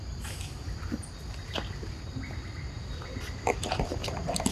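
Steady high-pitched chirring of insects, faint, with a few short clicks and rustles starting about three and a half seconds in.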